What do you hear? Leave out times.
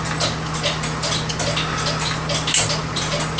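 Movement of a French crystal regulator clock, freshly cleaned and oiled, ticking as it runs.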